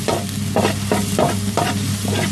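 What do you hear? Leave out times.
A metal spatula scrapes and taps against a steel wok as chopped garlic stir-fries in oil, with many sharp clinks.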